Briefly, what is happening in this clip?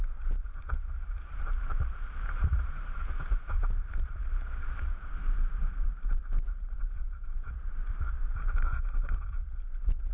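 Wind buffeting the microphone of a helmet-mounted camera on a mountain bike descending a rough dirt trail, with constant rattling and knocks from the bike over the ground.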